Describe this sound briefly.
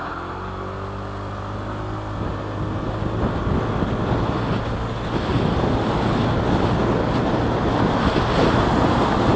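Wind rush and road noise from a vehicle moving at highway speed, growing steadily louder as it speeds up.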